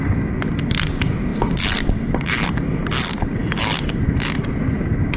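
Ratchet wrench clicking faintly in short strokes, about one every two-thirds of a second, as the bolts of a compressor seal cover are drawn in evenly.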